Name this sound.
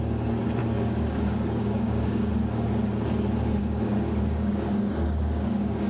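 aircraft engine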